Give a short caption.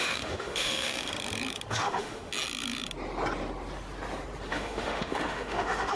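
Spinning reel's drag buzzing in several bursts as a hooked fish pulls line off against it, with rattling reel and rod-handling noise between.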